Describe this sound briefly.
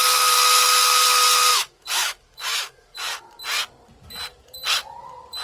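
Cordless drill driving a long screw into a wooden plank. The motor whine dips in pitch as it starts under load.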